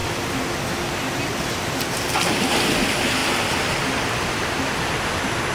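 Creek water rushing steadily over rocks, a little louder and brighter from about two seconds in.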